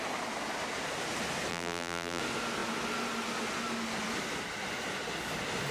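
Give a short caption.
Orange-and-green-striped electric commuter train running through the station at speed.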